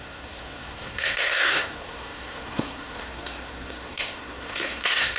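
Packing tape being pulled off a handheld tape dispenser onto a cardboard parcel: two long noisy pulls, about a second in and again near the end, with a couple of sharp clicks in between.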